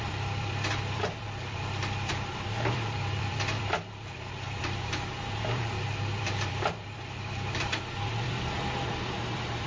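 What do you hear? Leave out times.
Running drivetrain of a 2006 Toyota Tundra heard from underneath with the rear end jacked up: a steady engine and driveshaft drone.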